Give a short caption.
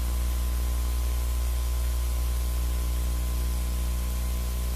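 Steady low electrical hum with its overtones, under an even hiss, with no program sound: the background noise of a video tape playback and transfer during a silent stretch.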